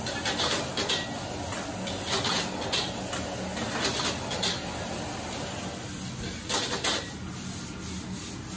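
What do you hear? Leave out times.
Fried rice being stir-fried in a wok over a high gas flame: a steady roar of burner and sizzle, with a metal ladle scraping and clanking against the wok again and again.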